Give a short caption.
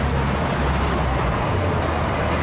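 Busy city street traffic: cars and buses passing with a steady low rumble of engines and tyres, swelling as vehicles go by.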